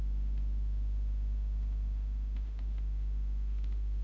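Steady electrical mains hum on the recording, with a few faint computer keyboard key clicks in the second half as code is typed.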